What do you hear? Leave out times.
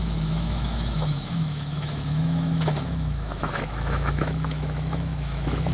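Off-road 4x4 engines running at low revs while crawling over rocks, with tyres crunching and scraping on the stones.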